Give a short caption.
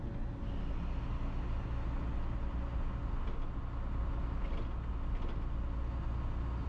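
School bus's MaxxForce DT inline-six diesel running under way, a steady low drone.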